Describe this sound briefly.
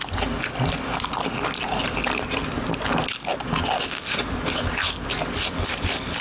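A person biting into and chewing BHC cheese balls, fried dough balls with a soft cheese filling: a continuous run of short, irregular chewing clicks.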